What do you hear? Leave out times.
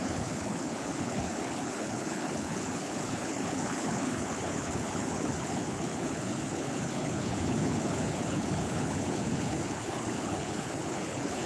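Heavy ocean surf breaking and washing up a stony beach in a continuous rush, swelling louder as bigger waves come in a few times.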